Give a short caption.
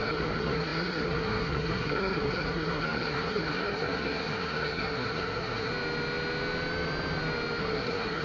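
Syma X5C-1 quadcopter's four small brushed motors and propellers whining steadily in flight, heard close-up through its onboard camera.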